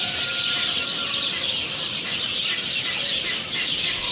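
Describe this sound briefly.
Steady, dense chorus of many small birds chirping.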